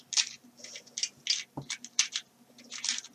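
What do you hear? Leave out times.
Dayan Zanchi 2x2 speed cube being turned.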